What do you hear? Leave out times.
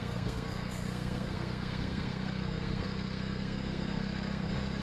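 Bajaj Avenger 220 motorcycle's single-cylinder engine running at a steady cruise, under a loud hiss of wind and tyres on the wet road.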